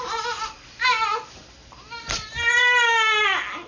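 Three-week-old baby girl fussing: two short cries, then a sharp click about two seconds in, followed by one long, loud cry that rises and falls in pitch. Her mother takes the fussing for gas discomfort, the baby pushing out gas.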